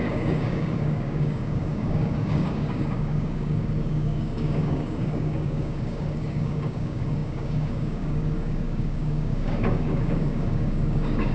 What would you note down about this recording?
ein bagger beim planieren auf einer baustelle, an excavator levelling ground on a construction site